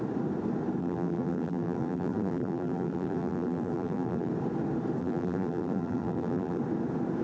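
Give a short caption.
Steady cabin noise of an airliner in flight: an even rush of air and engine noise, strongest in the low-middle range, that does not change.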